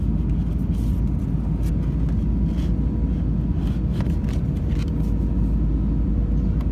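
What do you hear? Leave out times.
Steady low rumble of an Airbus A319 airliner cabin on the ground.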